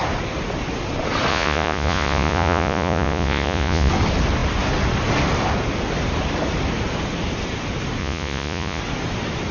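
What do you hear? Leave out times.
Heavy rain falling steadily, with thunder through it: low rumbles and about half a dozen sharp cracks spread across the stretch.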